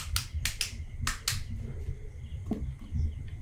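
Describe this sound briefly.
Close-miked ASMR trigger sounds on small objects.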